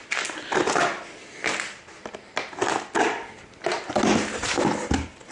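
Cardboard box being cut open with a kitchen knife and its flaps pulled back: a string of short scrapes, knocks and rustles of cardboard and plastic wrap, with quiet gaps between.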